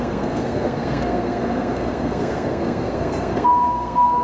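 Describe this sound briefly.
Inside a MARTA rapid-transit railcar standing at a station platform: the steady hum of the car's equipment and ventilation.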